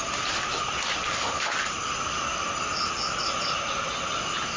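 A steady high chorus of night insects, crickets among them, with four quick high chirps about three seconds in. A single brief knock or rustle sounds a little under two seconds in.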